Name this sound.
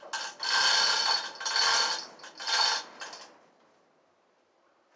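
metal clatter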